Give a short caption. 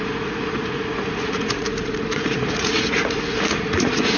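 A boxed toy in a cardboard box with a plastic window, handled and turned over in the hands: scattered taps, scrapes and rustles of cardboard and plastic.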